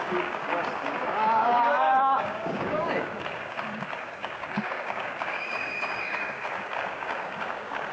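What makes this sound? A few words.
shouting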